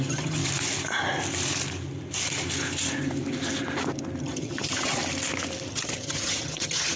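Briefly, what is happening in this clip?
Dry soil and grass crunching and rustling as they are worked through by hand, a run of irregular scrapes and crackles.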